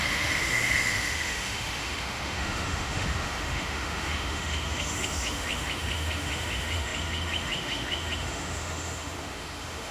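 G-scale model train running along garden railroad track, a low hum over steady outdoor noise. Midway through, a bird gives a rapid run of short chirps, about five a second, for around four seconds.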